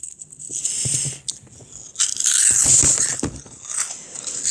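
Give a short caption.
Close-up crunching and chewing of Jagalchi, a crisp octopus-flavoured wheat snack, as a child bites and chews it in irregular bursts.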